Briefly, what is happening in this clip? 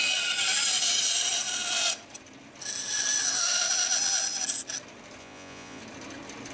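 Bandsaw cutting through a wooden board: a loud, steady sawing noise with a high whine.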